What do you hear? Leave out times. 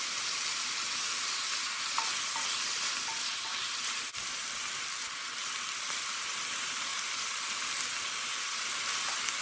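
Chicken thigh pieces and diced red onion sizzling in a hot wok as they are stirred with a wooden spatula: a steady frying hiss with scattered small pops.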